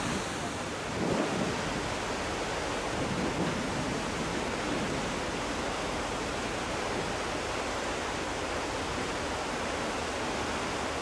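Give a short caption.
Steady rushing of wind and sea water aboard a ferry under way.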